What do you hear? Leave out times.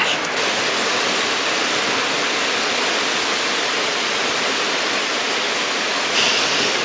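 Clinks and clicks as the cap of a metal water bottle is unscrewed.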